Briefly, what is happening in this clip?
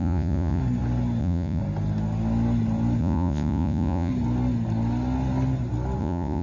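2015 Honda Rancher 420 ATV's single-cylinder engine revving hard, its pitch rising and falling repeatedly, as the quad sits stuck in a creek with its wheels spinning and churning the water.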